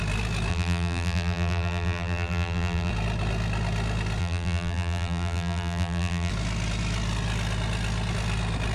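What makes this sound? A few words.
diesel engine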